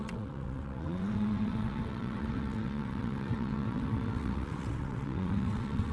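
A low machine hum that slides up in pitch, holds steady for about three seconds and cuts off, then starts up again the same way twice.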